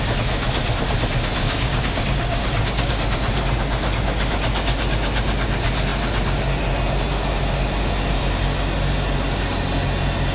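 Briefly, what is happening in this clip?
Union Pacific steam special led by Big Boy 4014 working past at the summit: a steady, dense rush of locomotive exhaust and running noise, with a constant low hum underneath.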